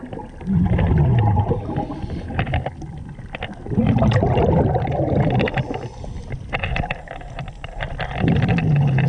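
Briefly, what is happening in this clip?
A diver breathing underwater through a regulator.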